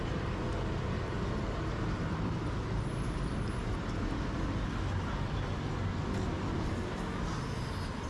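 Steady road traffic: vehicle engines running close by, a continuous low rumble.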